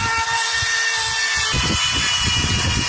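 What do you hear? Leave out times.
Handheld rotary tool spinning a sanding drum against the steel lever of a nail clipper.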